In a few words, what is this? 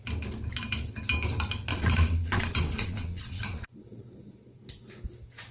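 spoon and strainer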